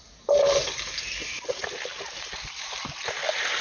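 Cut vegetables tipped into hot mustard oil in a kadai: a sudden loud sizzle about half a second in, then a steady sizzling hiss as they fry.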